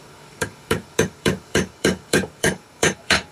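A small hammer tapping a round-headed pin through a brass plaque into a wooden base: eleven quick, even taps at about three and a half a second, starting under half a second in and getting louder as the pin goes home.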